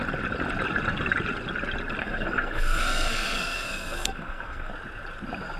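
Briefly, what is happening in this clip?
Scuba regulator breathing heard underwater through a camera housing.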